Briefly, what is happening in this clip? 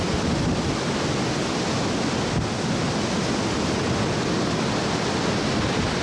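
Category 4 hurricane wind and heavy, wind-driven rain, a loud, steady rush of noise with the wind buffeting the microphone.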